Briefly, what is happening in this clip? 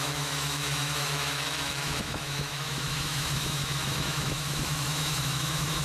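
Quadcopter's electric motors and propellers buzzing steadily as heard from a camera on board, with a rush of air noise and small shifts in motor pitch as the craft manoeuvres.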